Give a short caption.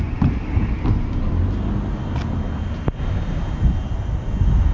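Outdoor road ambience.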